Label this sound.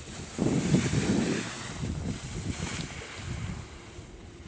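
skis on snow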